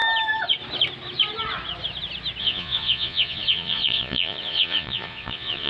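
A brood of young chicks peeping continuously: rapid, overlapping high peeps, each sliding downward, several a second. A short steady tone sounds at the very start.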